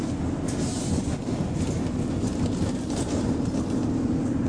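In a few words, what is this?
bus engine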